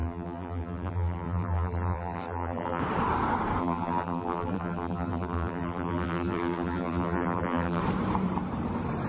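Street traffic: cars driving past on a city street, a rush of engine and tyre noise that swells as each vehicle passes, loudest about three and a half seconds in.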